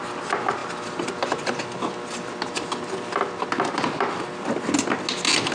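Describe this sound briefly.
Plastic clicks, knocks and rubbing from the cabin filter housing cover being worked back into place under the dashboard, its tabs pushed into their slots.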